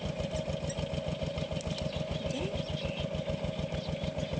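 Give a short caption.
A small engine idling steadily, with a fast, even pulse and a constant hum.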